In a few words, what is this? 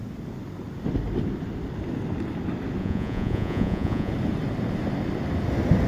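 ocean waves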